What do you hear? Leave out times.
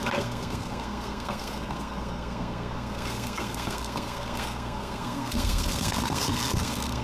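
Food being made in a shop kitchen.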